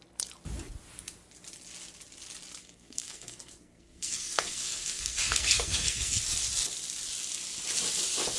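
A plastic bag crinkling as rice is tipped out of it into a pan of spicy stir-fried octopus. About four seconds in, a steady sizzle starts as two spatulas stir and scrape the rice through the sauce to make fried rice.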